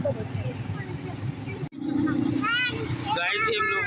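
Rickshaw ride with a steady low rumble of engine and road noise. After a brief break about two seconds in, children's high voices come in over the vehicle hum.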